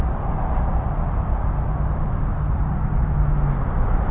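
Steady outdoor background noise with a faint low hum through the middle, and a few short, high bird chirps.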